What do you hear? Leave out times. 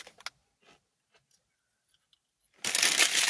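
Plastic chip bag crinkling as it is handled and folded, in two stretches.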